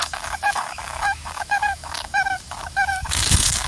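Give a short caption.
Lineated barbet calling.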